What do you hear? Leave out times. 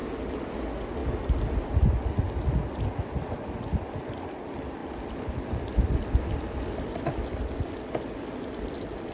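Water from a hose spraying and splashing onto a rubber pond liner, a steady hiss with some low buffeting on the microphone.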